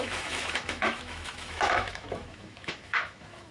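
Handling noise: plastic packaging rustling, then four sharp knocks of hard plastic as a soundbar column is handled and set upright on a table.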